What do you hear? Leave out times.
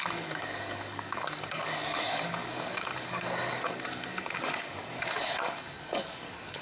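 Plastic Lego bricks clicking and rattling as they are handled and fitted back together: a string of irregular sharp clicks.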